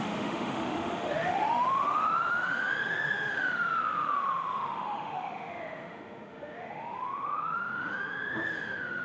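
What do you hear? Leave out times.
Fire engine's siren wailing.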